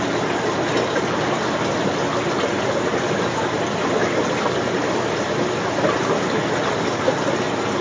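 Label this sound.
aquarium water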